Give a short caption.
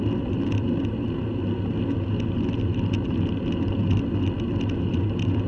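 Steady riding noise of a bicycle on tarmac, heard through a bike-mounted action camera: wind and tyre rumble.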